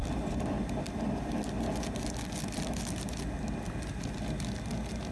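A dye-powder packet being shaken and tapped over a bowl, giving faint scattered crinkles and clicks over a steady low rumble.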